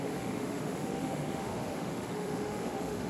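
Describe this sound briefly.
Combine harvester running steadily, a loud even machine noise with a faint steady whine.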